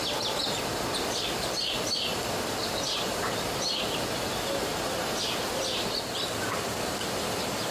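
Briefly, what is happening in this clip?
Wild parrots calling.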